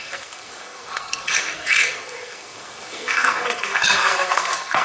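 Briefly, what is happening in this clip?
Four eggs cracked one by one against a stainless steel pot and dropped in, with sharp knocks of eggshell on metal several times across the stretch and light handling clatter between them.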